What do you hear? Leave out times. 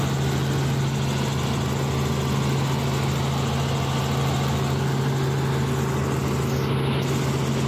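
Light helicopter's engine and rotor noise heard from inside the cabin in flight: a loud, steady low drone with constant hum tones over a rushing noise.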